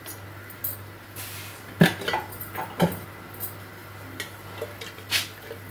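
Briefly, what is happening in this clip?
A spoon clinking against an aluminium cooking pot.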